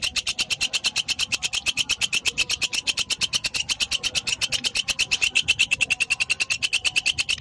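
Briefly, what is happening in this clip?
Walang kecek katydid stridulating: a loud, steady, high-pitched buzzing trill of very fast, even pulses.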